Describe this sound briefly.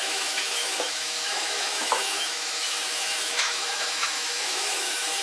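Pine boards being handled and set down on a wooden workbench.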